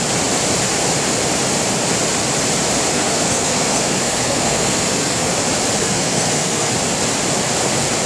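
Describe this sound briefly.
River water pouring over a low weir into white-water rapids: a steady rushing of fast water.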